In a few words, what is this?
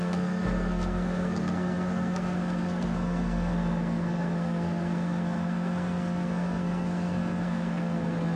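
snowmobile engine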